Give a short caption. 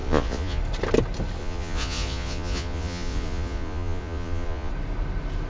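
Steady low wind rumble on the camera microphone, with a few brief knocks and rustles from the camera being handled.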